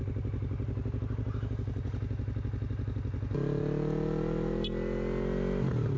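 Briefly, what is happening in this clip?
Yamaha MT-25/MT-03 parallel-twin engine idling steadily.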